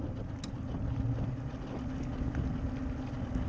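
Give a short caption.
Mercury 150 Pro XS four-stroke outboard running steadily on a bass boat, with a constant engine tone, while wind rumbles on the microphone.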